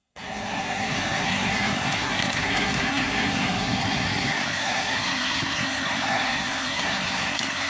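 Diesel engine of a Kioti NX6010 compact tractor running steadily as the tractor drives with a loaded front-loader bucket. It cuts in abruptly about half a second in.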